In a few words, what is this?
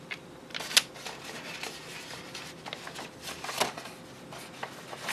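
plastic packaging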